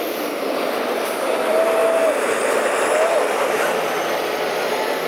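Steady road traffic: cars and trucks driving past on a wide road, with two short steady tones about two and three seconds in.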